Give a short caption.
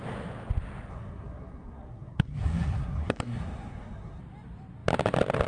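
Aerial fireworks display.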